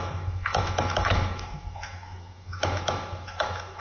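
Light clicks and taps of a stylus on a pen tablet during handwriting, about nine in all: a cluster in the first second and a half, then a few more near the end, with near silence between.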